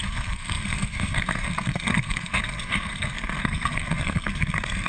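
Wind buffeting the microphone of a camera mounted on a towed inflatable tube, a heavy rumble, with water splashing and crackling against the tube as it skims across the water.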